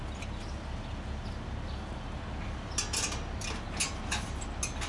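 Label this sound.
battery box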